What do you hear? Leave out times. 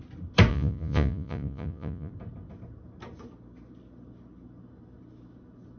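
Kitchen cupboard doors knocking shut.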